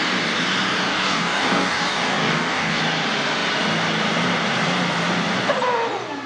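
Super stock pulling tractor's engine running flat out under full load on a pull, with twin exhaust stacks. About five and a half seconds in, the engine noise drops away as the pass ends.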